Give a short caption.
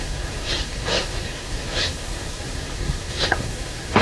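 A few scattered, irregular clicks and knocks over a quiet, hissy old film soundtrack.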